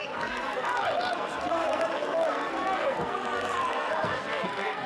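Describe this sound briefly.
Arena crowd shouting and chattering, many voices overlapping.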